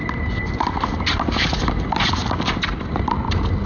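Handball rally on a concrete court. An irregular run of about a dozen sharp smacks as the small rubber ball is struck by hand, hits the wall and bounces. The smacks stop a little over three seconds in.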